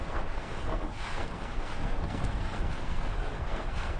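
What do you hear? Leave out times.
Water rushing and splashing past an inflatable dinghy under way on a small electric outboard.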